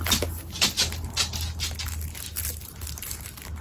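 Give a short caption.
Fingers picking at and crinkling the plastic shrink-wrap on a boxed photo card set, a scatter of small crackles and clicks.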